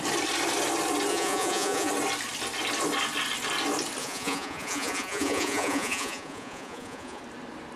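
Toilet flushing: water rushes and gurgles down the bowl for about six seconds, then drops to a quieter steady hiss.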